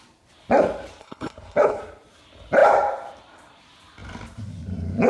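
Golden retriever barking: three single barks about a second apart, the third the loudest, then a fourth after a pause of about two seconds.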